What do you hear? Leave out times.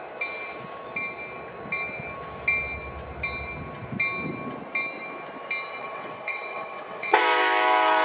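Kansas City Southern SD70MAC diesel locomotive horn sounded for a grade crossing.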